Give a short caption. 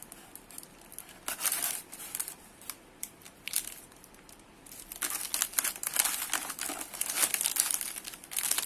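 Thin plastic ice-pop wrappers and a polystyrene foam box being handled.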